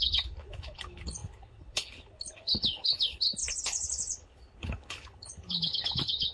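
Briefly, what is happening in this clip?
Small songbirds singing.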